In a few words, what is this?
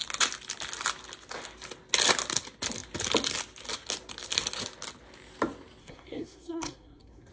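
card wrapper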